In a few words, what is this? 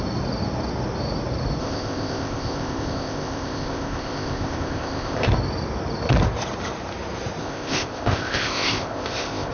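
car door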